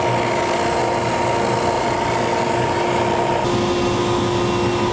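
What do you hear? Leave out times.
Oscillating belt sander running with an 80-grit belt, smoothing the rounded corners of a 3/4-inch plywood panel.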